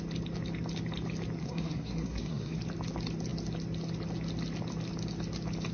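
Pork rib stew simmering in a stainless steel pot: a dense stream of small pops and crackles from the bubbling sauce over a steady low hum.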